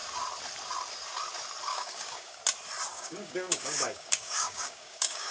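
Chicken frying in an iron kadhai, sizzling steadily while a spoon stirs and scrapes through it. In the second half there are several sharp knocks of the spoon against the pan.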